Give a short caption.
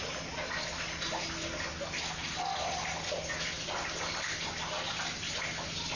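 Steady hiss of running water.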